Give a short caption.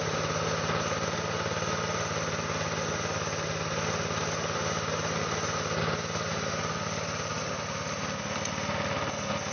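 Compressed-air paint spray gun hissing steadily, over the steady hum of an air compressor.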